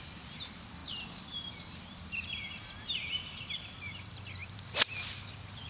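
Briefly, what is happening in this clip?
Outdoor golf-course ambience of many small high chirps from birds or insects over a faint low hum.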